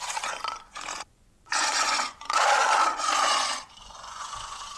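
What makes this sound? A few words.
lion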